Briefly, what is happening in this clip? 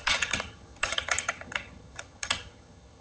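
Typing on a Logitech G413 mechanical keyboard.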